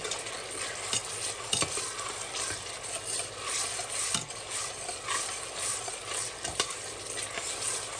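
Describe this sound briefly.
A metal spoon stirs sizzling vegetables in a stainless steel pot, with frequent scrapes and clinks of the spoon against the pot over a steady frying sizzle.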